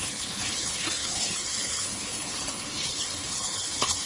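Thin slices of fatty beef sizzling on a round barbecue grill pan, a steady frying hiss, with a couple of sharp clicks near the end.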